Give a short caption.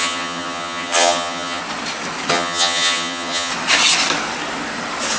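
Kitchen handling sounds: an enamel pot being set on a glass cooktop, eggs being put into the pot and a pulp egg carton being handled. They come as a scatter of knocks, clinks and rustles.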